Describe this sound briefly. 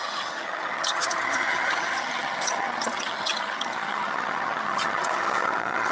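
Eating sounds from foil-wrapped tacos: chewing, with scattered small clicks and crinkles of aluminium foil, over a rushing background noise that grows steadily louder.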